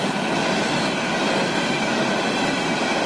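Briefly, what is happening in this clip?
Loaded coal hopper cars of a freight train rolling past a grade crossing at close range: a steady, loud rumble of wheels on rail, with several steady high-pitched tones over it. The cars' wheels are free of flat spots and run smoothly, so no rhythmic pounding.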